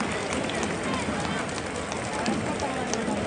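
Baseball crowd in a domed stadium, many people talking at once in a steady murmur, with a few sharp claps scattered through it.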